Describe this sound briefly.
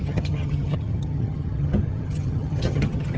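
Car engine running with a steady low hum, with scattered light clicks and knocks over it.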